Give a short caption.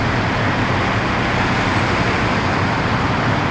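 Steady highway traffic and engine noise, an even rush over a low idling rumble.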